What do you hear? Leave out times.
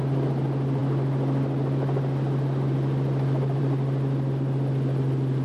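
Helicopter rotor and engine noise heard from inside the cabin during a low hover near the ground.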